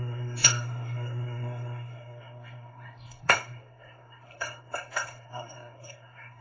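Spoon and fork clinking against a ceramic plate while eating: a sharp clink about half a second in, a louder one about three and a half seconds in, then a few lighter clinks, over a steady low hum.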